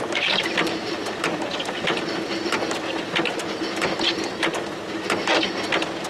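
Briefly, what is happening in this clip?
Freight train of tank cars rolling past, heard from inside a car. There are many irregular sharp clicks over a steady low hum.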